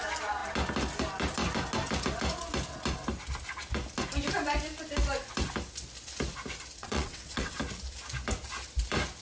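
Spatula knocking and scraping against a frying pan in quick, irregular taps as cooked egg is broken into small pieces.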